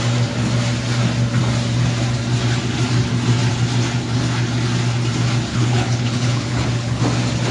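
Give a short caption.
Samsung front-load washing machine running, its drum turning a load of wet dish towels, with a steady low motor hum over a noisy wash-and-drum rush.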